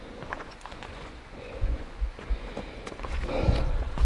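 Footsteps on a rocky dirt hiking trail: scattered crunches and knocks, with a couple of firmer steps about two seconds in, getting busier near the end.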